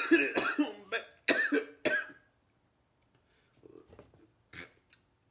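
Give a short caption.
A man coughing in short, loud fits.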